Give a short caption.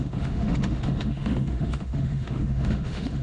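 Mountain bike riding fast over a dirt trail: wind buffeting the microphone and tyres rumbling, with frequent knocks and rattles as the bike runs over rocks and roots.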